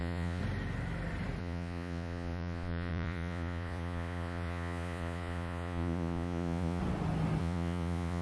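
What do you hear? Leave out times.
Street traffic noise: a steady rumble of passing vehicles.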